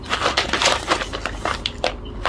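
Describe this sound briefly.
Paper coffee-bean bag being handled.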